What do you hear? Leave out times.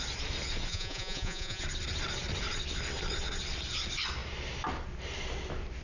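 A small block scrubbed back and forth across the surface of a wet 5000-grit ceramic whetstone.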